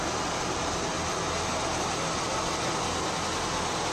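Steady engine running noise with a constant low hum, unchanging in level.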